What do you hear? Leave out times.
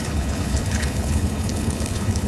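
Hot oil sizzling and bubbling around crumb-coated sushi rolls deep-frying to golden brown in a pan, over a steady low hum.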